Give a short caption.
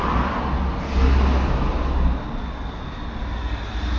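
Road traffic passing on a city street: a steady low rumble with several vehicles swelling past one after another.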